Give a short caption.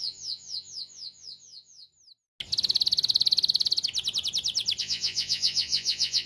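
Domestic canary singing a learned plain prinia (prenjak sawah) phrase: a short high warble.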